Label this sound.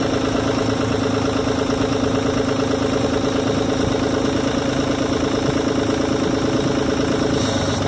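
tractor engine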